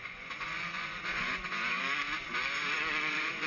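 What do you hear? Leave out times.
Motocross bike engine on the move, its pitch repeatedly rising and falling as the throttle is worked and gears change, under a steady rush of wind and riding noise.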